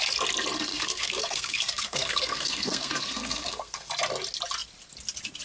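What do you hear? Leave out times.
Water running in household plumbing.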